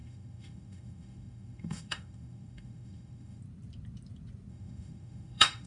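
A steady low hum with two faint clicks about two seconds in and one sharp click near the end.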